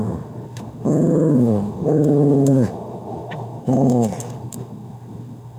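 A dog growling in three drawn-out bouts, each sliding slightly down in pitch, the last one shorter.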